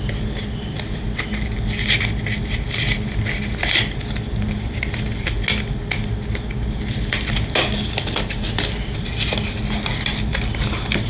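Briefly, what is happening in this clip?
Hands handling a cardboard box of sardines and the metal tin slid out of it.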